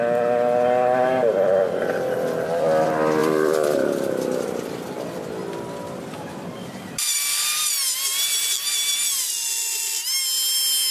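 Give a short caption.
High-speed rotary tool with a carving burr cutting into a wood block.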